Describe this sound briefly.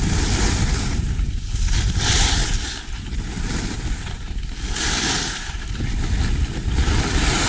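Wind rushing over an action camera's microphone during a ski descent.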